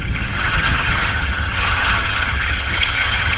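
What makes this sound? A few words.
skis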